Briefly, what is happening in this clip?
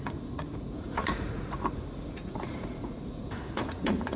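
Steel-on-steel clanks and taps as heavy steel parts of an excavator tiltrotator are knocked together during assembly, with a steel bar worked through the frame's pin bores. A few light taps.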